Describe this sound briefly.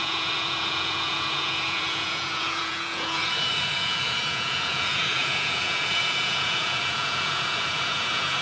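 Handheld heat gun running steadily, its fan blowing a loud even rush of hot air onto a frosted-over refrigerator evaporator coil to melt the ice by hand, the usual fix when a failed automatic defrost has iced up the coil.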